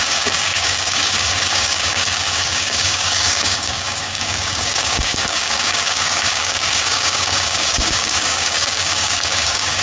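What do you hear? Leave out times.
Chopped onion and garlic sizzling in hot mustard oil in a kadai, a steady frying hiss, stirred with a spatula that now and then knocks and scrapes against the pan.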